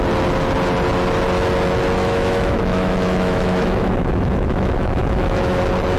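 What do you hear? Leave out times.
Onboard sound of a small open-wheel race car at racing speed: the engine is held at high revs and climbs slowly in pitch along a straight under heavy wind rush.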